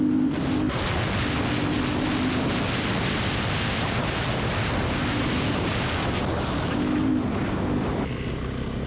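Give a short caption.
Single-cylinder four-stroke KTM EXC enduro motorcycle engine revving up and down again and again as it is ridden off-road, with a loud rushing noise over it.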